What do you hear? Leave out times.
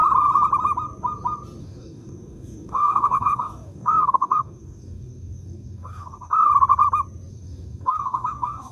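Zebra dove (perkutut) cooing over and over.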